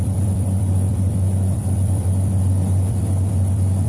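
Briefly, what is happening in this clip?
Loud, steady drone of a small Susi Air turboprop's engine and propeller running at constant power, with a constant high whine above it.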